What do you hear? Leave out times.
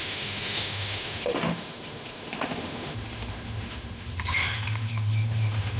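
Whole pointed gourds sizzling as they fry in oil in a wok, with a few sharp knocks of a spatula against the pan.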